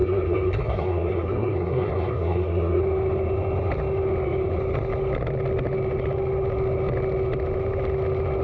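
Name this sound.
swather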